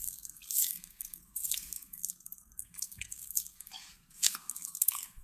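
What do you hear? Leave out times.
Close-up eating sounds of a person chewing chicken kottu: wet chewing, lip smacks and small mouth clicks, irregular and continuous.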